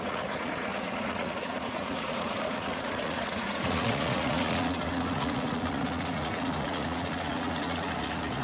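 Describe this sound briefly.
Drag-race car engines idling and running at low speed as the cars roll through the pits.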